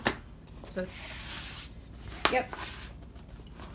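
Stiff rustling and a short knock as a diamond painting canvas is handled and turned over.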